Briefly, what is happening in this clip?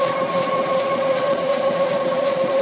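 A steady, even hum at one mid pitch with a fainter higher overtone, over low hiss and faint irregular ticks.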